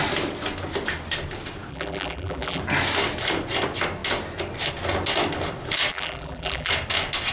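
Irregular metallic clicks and clinks from a motocross bike's rear axle nut and axle hardware being worked loose by hand to take the rear wheel off. A couple of short, ringing metal chinks come through, the loudest about six seconds in.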